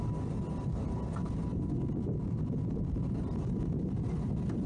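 Towboat's engines idling: a steady low rumble.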